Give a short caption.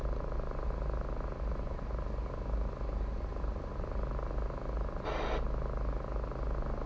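Car engine idling while stopped in traffic, heard from inside the cabin as a steady low rumble with a faint hum.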